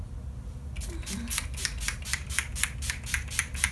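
Urban Decay All Nighter setting spray pump bottle misting the face: a quick run of about a dozen short spritzes, roughly four or five a second, starting about a second in.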